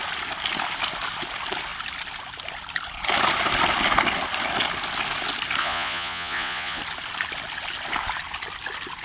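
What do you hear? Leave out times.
Many catfish splashing and thrashing at the water's surface in a feeding frenzy: a continuous, irregular spatter of small splashes and slaps that grows louder and softer in stretches.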